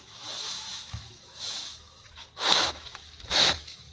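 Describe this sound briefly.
A person breathing noisily through the nose close to the microphone: a few short breaths.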